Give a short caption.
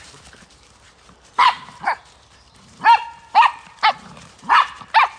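Dog barking.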